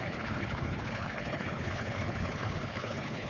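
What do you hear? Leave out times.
Steady engine-like motor noise running without change, dense and even with most of its weight in the lower range.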